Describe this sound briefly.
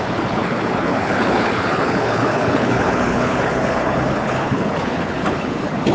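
City street traffic heard from a moving bicycle.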